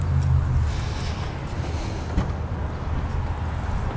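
Rear liftgate latch of a Jeep Compass releasing with a single click about two and a half seconds in, as the hatch is opened, over a low steady background rumble.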